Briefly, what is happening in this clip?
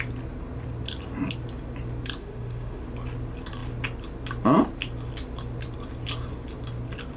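Crispy Goobne Gochu Basasak fried chicken being bitten and chewed close to the microphone: scattered small crunches and wet clicks.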